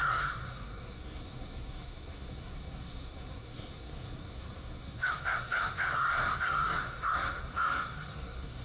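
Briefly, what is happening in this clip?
Crows cawing in three bursts of rapid, harsh calls.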